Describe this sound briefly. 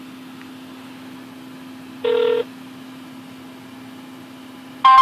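An iPhone 5 placing a call on speakerphone.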